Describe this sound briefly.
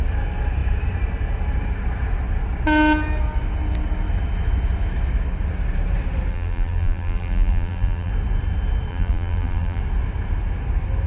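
Steady low rumble of the harbour.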